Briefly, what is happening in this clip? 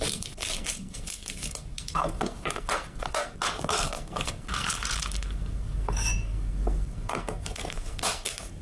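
Dry hamster food being scooped and handled: pellets rattling and clicking against a plastic box and a glass jug, snack pieces picked up with tongs, and a plastic food bag crinkling. Many small clicks and crackles in quick succession.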